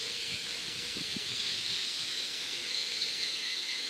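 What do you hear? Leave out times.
Outdoor ambience with a steady hiss and birds calling high, rapid repeated notes.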